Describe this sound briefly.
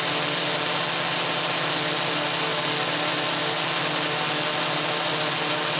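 Steady hum of a Mikrokopter Koax-Quadro X8 multicopter's eight electric motors and propellers, heard from on board, with many held tones over an even hiss.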